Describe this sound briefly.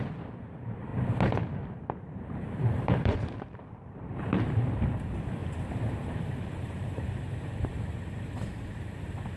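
Aerial fireworks display: shell bursts booming one after another, with clusters of rapid crackling pops.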